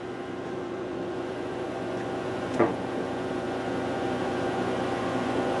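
Steady mechanical hum and whir of machinery, slowly getting a little louder, with one short knock about halfway through.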